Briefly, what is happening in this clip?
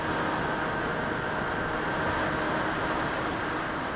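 Bixler 2 RC plane's electric motor and propeller whining steadily at full power, picked up by a camera riding on the plane, with a constant rush of air past the airframe.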